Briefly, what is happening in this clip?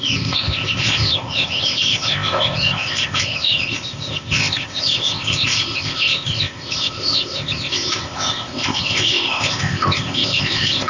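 Young chicks peeping continuously in a dense, high chatter.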